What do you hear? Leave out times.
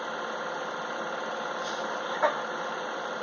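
Home-movie film projector running with a steady mechanical whir.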